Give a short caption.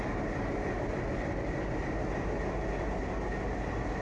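An Alco WDM-3A diesel locomotive passes close by with its engine running.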